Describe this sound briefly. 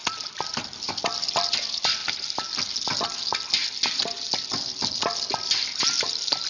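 Water poured in a thin stream from a ladle into a metal bucket of water: a steady hiss of falling water with a dense, irregular patter of plinking drops, many with a short upward-rising pitch.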